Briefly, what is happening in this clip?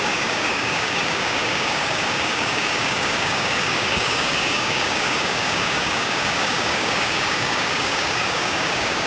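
Heavy rain pouring down steadily, a dense even hiss that never lets up.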